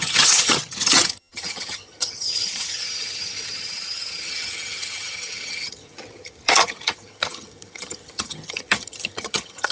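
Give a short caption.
Slime being pressed, squeezed and stretched by hand, giving crackly, crinkly pops of trapped air.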